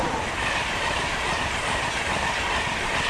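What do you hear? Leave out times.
InterCity 225 trains hauled by Class 91 electric locomotives going by.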